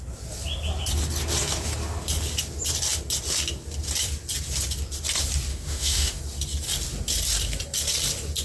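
Irregular dry rustling and crackling, with a steady low rumble underneath.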